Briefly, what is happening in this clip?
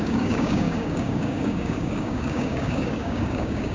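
New York City subway R62A train and station noise.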